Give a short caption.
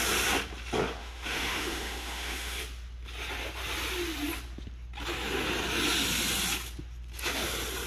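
18-inch 40-micron TPC Velocity Pro hand stretch film unwinding off its hand roll as it is pulled taut around a pallet load.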